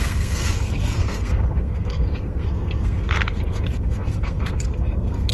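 People chewing and biting into toasted sub sandwiches, with soft crackles of bread and rustling over a steady low rumble in a car cabin; one louder crunch comes a little past the middle.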